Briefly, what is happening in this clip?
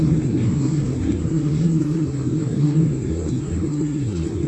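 A low, steady machine hum with a rumble.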